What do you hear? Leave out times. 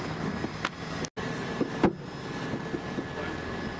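Steady rush of wind and water aboard a Volvo Ocean 65 racing yacht under sail.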